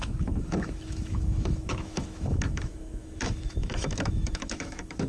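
Sharp clicks and knocks as gear, a folding plastic fish ruler among it, is handled in a plastic fishing kayak. They are densest in the second half, over a steady low rumble of wind on the microphone.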